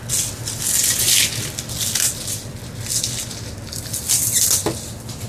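Plastic wrap crinkling and rustling in several short bursts as it is peeled off a lightsaber's blade tube, with a couple of sharper clicks among them.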